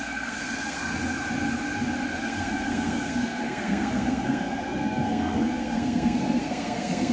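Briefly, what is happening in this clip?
Fukuoka City Subway Nanakuma Line 3000 series linear-motor train pulling away from the platform. The VVVF-IGBT inverter gives a steady whine of a few held tones over a rumble of running gear.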